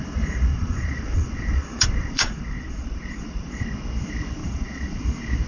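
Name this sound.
cricket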